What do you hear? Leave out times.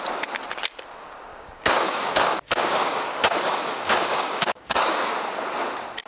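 Glock 19X 9mm pistol.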